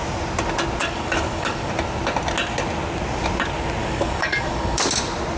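Irregular light metallic clicks and clinks of screwdrivers working the hose-clamp screws on a sheet-metal hose reel drum as the clamps are tightened, with a louder scrape near the end.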